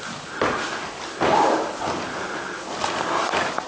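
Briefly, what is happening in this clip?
Soft breaths and sniffs close to a handheld camcorder's microphone in a quiet small room.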